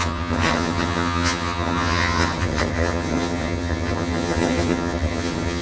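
Electric mountain bike ridden over a rough trail: tyres rolling over dirt and stones, with a low wind rumble on the microphone and scattered clicks and knocks from the bike. A brief, louder hiss comes near the end.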